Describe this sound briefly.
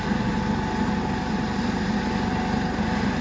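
Eurocopter AS365 Dauphin helicopter running on the ground, its twin turbine engines and rotor turning steadily with a constant high turbine whine.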